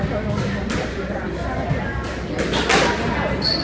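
A single sharp smack of a squash ball about three seconds in, with a fainter knock earlier. Near the end comes a brief high squeak, like a court shoe on the hardwood floor.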